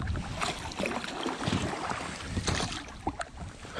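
Scattered knocks, rustles and clicks of hands working a fishing line against the rubber tube of an inflatable boat while a pike is drawn in alongside, over a low wind rumble on the microphone.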